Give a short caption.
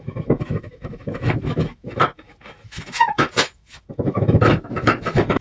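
Steel pipes sliding through waxed holes in plywood vise jaws, with a string of irregular knocks, clicks and short scrapes of metal pipe against wood.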